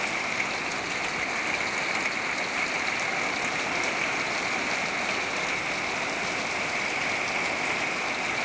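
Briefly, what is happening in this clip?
Heavy rain pouring steadily onto a wooden deck and plastic buckets during a thunderstorm.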